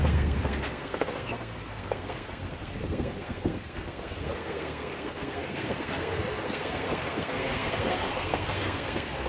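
Open-sided safari truck driving along a rough dirt track: engine running with a low rumble, plus road noise and small irregular knocks as it jostles over the ground. The sound cuts out for a moment just before the end.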